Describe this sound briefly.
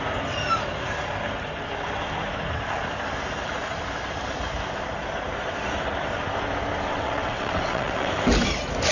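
Semi truck's diesel engine running as the tractor backs under a trailer to hook up.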